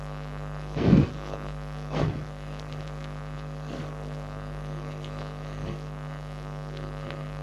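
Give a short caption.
Steady electrical mains hum with a buzzy stack of overtones.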